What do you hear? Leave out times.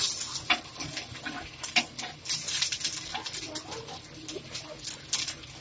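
Steel spoon clicking and scraping against a paniyaram pan as the paniyarams are turned over one by one, with oil sizzling.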